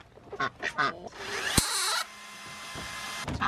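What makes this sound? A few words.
cordless drill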